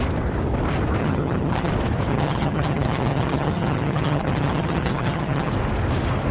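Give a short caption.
Steady wind rush buffeting the microphone beside a Schweizer 1-23 glider's canopy during an aerotow takeoff.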